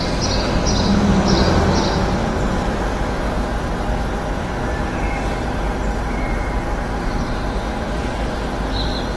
from/behind window, Mladinska, Maribor, Slovenia - morning, wind instrument somewhere
24 April 2014